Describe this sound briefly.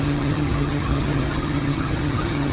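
Steady in-flight cabin drone of a Boeing 757-200, from its Rolls-Royce RB211-535E4 turbofans and rushing airflow. There is a steady low hum under an even rush, with a faint high whine on top.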